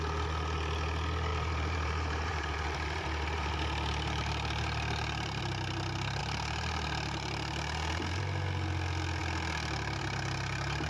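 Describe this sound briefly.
A 480 tractor's diesel engine runs steadily under load as it pulls a cultivator through the soil.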